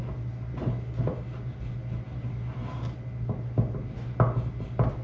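Steel parts of a planter row marker linkage clinking and knocking as they are handled and fitted together, about seven short knocks, the loudest about four and a half seconds in, over a steady low hum.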